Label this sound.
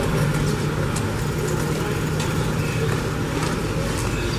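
songbird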